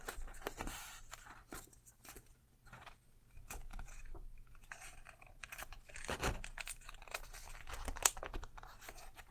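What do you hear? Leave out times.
A sheet of paper rustling and crackling as it is folded by hand, with fingers pressing and running along the creases.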